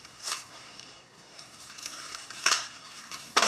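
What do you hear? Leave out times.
Steel surgical instruments being handled: scattered metallic clinks and clicks.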